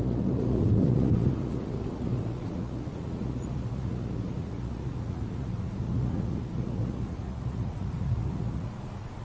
The sound of a distant thunderstorm. Please write in the comments where you used this sound. Thanks!